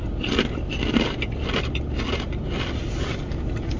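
A person chewing a crunchy ridged potato chip (Ruffles) with the mouth closed: faint crunches about twice a second.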